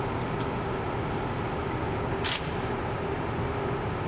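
Steady hum and hiss of an indoor shooting range's ventilation fans, with one short sharp crack about two and a half seconds in and a faint click near the start.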